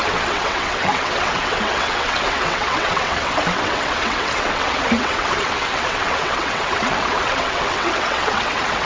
Zhonggua Rd., Puli Township - On the river bank
Stream, River and flow
Zoom H2n MS+XY
Nantou County, Taiwan, 28 April 2016, 09:51